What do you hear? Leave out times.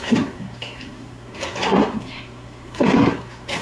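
Food containers being moved about on the shelves of an open refrigerator: irregular knocks and clinks, with stretches of rustling in between.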